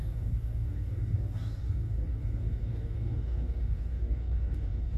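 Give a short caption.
Steady low rumble of a semi-truck's diesel engine heard from inside the cab.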